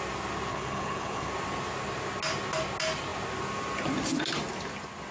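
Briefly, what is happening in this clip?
Cookware and utensils clinking and clattering against a pot.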